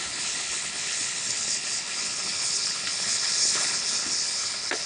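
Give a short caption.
Steady hiss of steam from pots boiling on a wood-burning stove.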